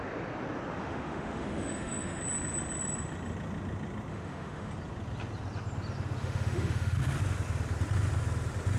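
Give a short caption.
Road vehicles at a closed crossing.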